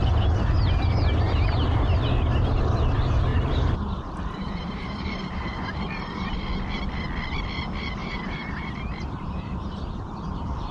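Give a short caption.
A chorus of animal calls.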